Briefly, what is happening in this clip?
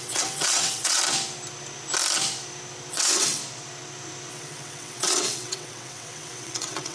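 Cordless Milwaukee ratchet running in five short bursts, tightening the nut on the lever handle's pivot to set the handle's tension. A few light clicks come before the bursts.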